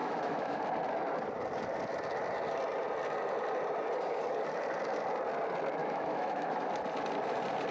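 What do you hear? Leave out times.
Gravity-driven luge cart rolling fast down a concrete track: a steady, unbroken rumbling rattle of its wheels on the surface.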